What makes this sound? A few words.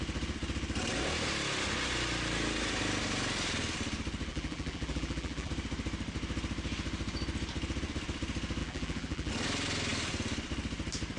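ATV engine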